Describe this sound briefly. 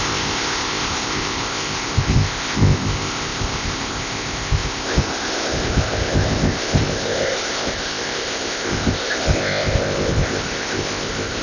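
Steady rush of a forest stream and waterfall that gets louder in steps.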